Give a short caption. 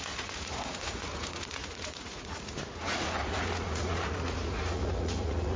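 Beef burger patty crackling and sizzling on a hot steel plate over a forge fire, a dense run of fine crackles.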